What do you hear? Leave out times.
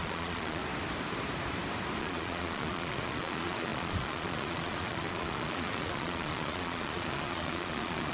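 River rapids: fast white water rushing over and around boulders in a steady, even rush.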